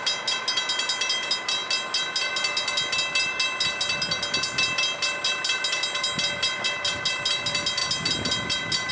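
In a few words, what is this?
crossing bell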